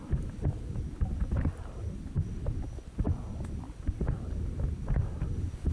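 Footsteps of a person walking along a dirt trail through brush, soft uneven thuds about two a second, over a low rumble of wind and handling on the microphone.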